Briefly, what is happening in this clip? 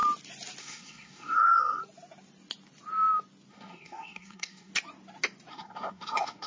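White-breasted waterhen calling at close range.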